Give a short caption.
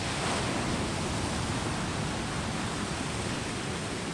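Ocean surf washing over a beach of smooth boulders and pebbles: a steady rush of water.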